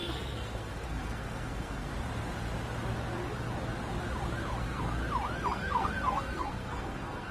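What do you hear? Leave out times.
City street traffic rumbling steadily.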